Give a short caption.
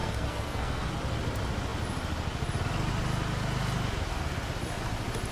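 Small moped engine running steadily under a rider on the move, its low drone over a constant rushing noise.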